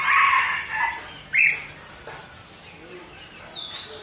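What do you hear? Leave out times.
Red-whiskered bulbuls chirping and calling.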